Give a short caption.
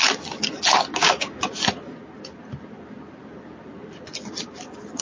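Baseball cards and foil-wrapped card packs being handled on a desk: a run of short crackling, rustling clicks in two clusters.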